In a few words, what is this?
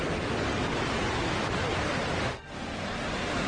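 waterfall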